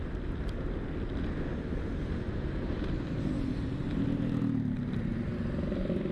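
Road noise on the move: a steady low rumble of wind and traffic, with a vehicle engine tone that rises about three and a half seconds in and holds.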